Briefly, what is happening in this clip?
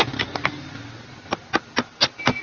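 A chisel being struck, chopping a mortise into a wooden bed leg.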